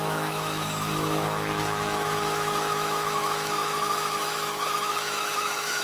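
Electric motor and gearbox of an HG P402 RC crawler whining steadily as it drives, with a rising whine about one and a half seconds in as the throttle opens.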